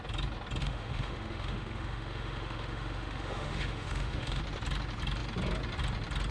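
Leaf-spring (blade set) repair machine running, with a steady low hum and a regular knock about two or three times a second.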